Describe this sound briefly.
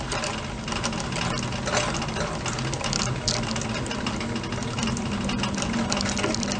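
Light clicks and scrapes of a hand tap being turned in a tap wrench in a vised metal block, over a steady mechanical hum.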